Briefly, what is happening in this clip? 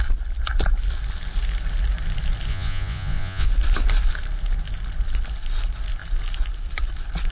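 Snowboard sliding and carving over snow, a steady scraping rush with low wind rumble on the camera microphone and a few short knocks.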